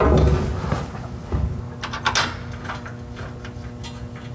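Handling of a steel rock slider and its bolt against a truck frame: a dull knock near the start, another about one and a half seconds in, then a few sharp metallic clicks and faint ticks as the bolt is fitted by hand.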